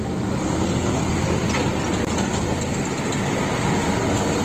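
Road traffic: diesel fuel tanker trucks driving past, engines running with tyre noise, and a motor scooter among them.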